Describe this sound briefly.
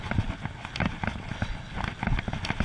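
Mountain bike ridden at speed down a rough gravel and stone trail: a constant irregular clatter of knocks and rattles as the tyres and frame hit stones, over the crunch of tyres on loose gravel.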